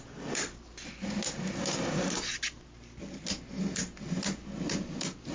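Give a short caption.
Small neodymium magnet balls (Neocube) clicking and snapping together as blocks of them are set down and joined on a table.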